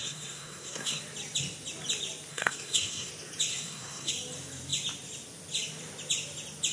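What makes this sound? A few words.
chirping animal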